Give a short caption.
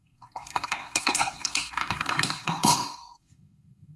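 A stirring rod clinking and scraping against a glass beaker as it works through a wet, thickening gel, in four bursts of stirring with short pauses between them. The gel is calcium acetate solution setting in isopropyl alcohol.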